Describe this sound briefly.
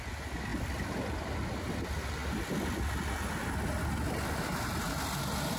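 ScotRail Class 156 Sprinter diesel multiple unit passing and pulling away, its diesel engine running under the steady rumble of the train, with a few sharp clacks of wheels over the rail joints.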